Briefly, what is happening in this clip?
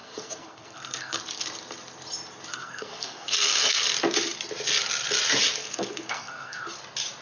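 Hands working a cardboard lid on a plastic bucket.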